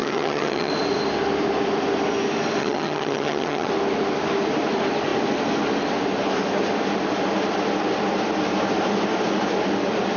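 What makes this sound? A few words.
diesel locomotive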